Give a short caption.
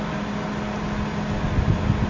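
Steady low rumble of wind on the microphone under a constant low hum.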